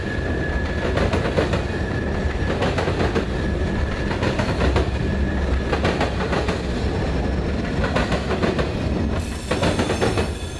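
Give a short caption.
Freight train's covered hopper cars rolling past at speed.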